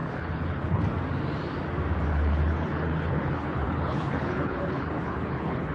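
Steady low rumble and hiss of outdoor background noise, swelling briefly about two and a half seconds in.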